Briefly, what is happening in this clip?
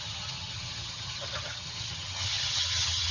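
Crushed ginger and garlic sizzling as they fry in butter in a non-stick pan.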